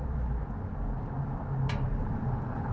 rain gutter, tyrševa - night rain traffic